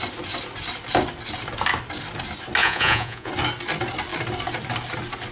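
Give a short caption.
Metal wire whisk stirring a dry powder mix of baking soda, citric acid and cornstarch in a bowl: a continuous gritty scraping and rustling.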